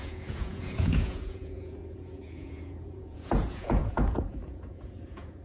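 Interior door with a lever handle being handled and opened: a thump about a second in, then a quick run of three knocks and bumps, and a small click near the end.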